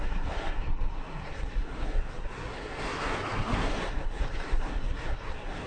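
Antonov An-124's four turbofan engines running as the freighter rolls down the runway on its landing roll, mixed with heavy wind buffeting on the microphone. The sound is a loud, steady rush with a deep rumble, swelling a little about halfway through.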